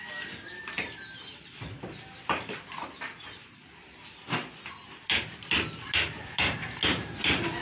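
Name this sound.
hammer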